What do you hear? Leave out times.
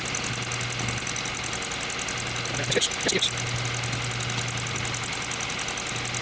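South Bend 9A lathe running with an end mill in the spindle, milling a brass elbow blank held in the milling attachment.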